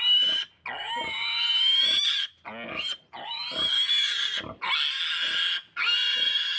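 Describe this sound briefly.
A pig squealing over and over.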